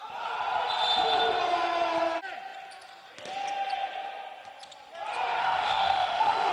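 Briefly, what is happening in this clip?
Handball game sound on an indoor court: the ball bouncing and players calling out, heard in three short stretches that each cut off abruptly.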